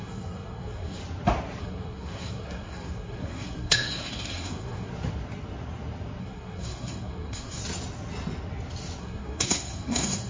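Scattered clinks and knocks of dishes and cutlery being handled: a sharp knock about a second in, a brief rattle near the middle, and a run of clinks in the last few seconds.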